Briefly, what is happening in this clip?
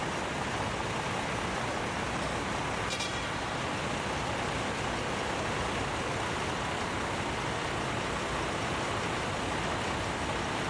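Diesel engines of parked decorated trucks idling together in a steady, dense rumble.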